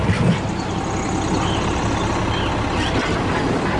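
Automated side-loading garbage truck's diesel engine running steadily while its hydraulic arm lifts a wheeled cart, with a few faint bird chirps.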